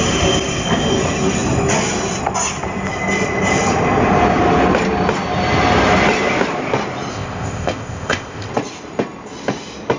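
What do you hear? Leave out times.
A JR Kyushu DE10 diesel-hydraulic locomotive runs close by under power as it pulls away.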